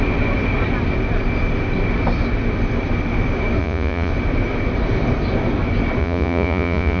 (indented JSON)
{
  "title": "Taipei, Taiwan - Take the MRT",
  "date": "2012-12-05 20:56:00",
  "latitude": "25.08",
  "longitude": "121.52",
  "altitude": "13",
  "timezone": "Asia/Taipei"
}